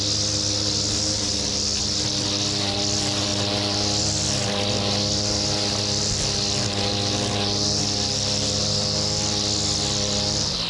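Shindaiwa brushcutter engine running at full throttle, its nylon line head spinning through grass with a high whizzing hiss. Near the end the throttle is let off and the engine drops back toward idle.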